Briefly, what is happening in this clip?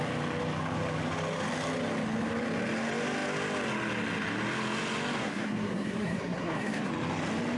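Ford F-350 mega mud truck's engine revving hard through open bull-horn exhaust stacks as it churns through a mud pit, the engine note rising and falling again and again.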